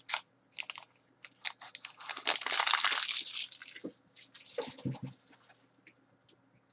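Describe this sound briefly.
A trading-card pack's foil wrapper being torn open and crinkled by hand, in crackly bursts of rustling, with a couple of dull thumps of handling against the desk.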